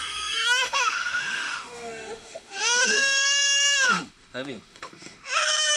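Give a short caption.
A young child crying: a few falling wails early on.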